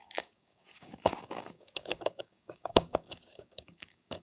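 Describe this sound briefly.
Clear plastic shrinkwrap being picked at, torn and peeled off a sealed Betamax cassette's sleeve.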